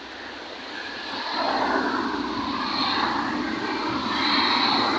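Road traffic passing close by: the noise of car engines and tyres swells up, loudest about two seconds in and again near the end.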